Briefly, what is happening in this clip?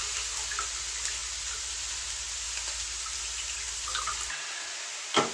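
Hot melted beeswax streaming and dripping from a nylon stocking of comb debris into a metal strainer over a pan of molten wax, the stocking straining the slumgum out of the wax.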